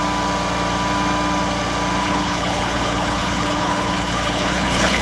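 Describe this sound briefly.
Forestry tractor's diesel engine running steadily at working revs, with a steady whine.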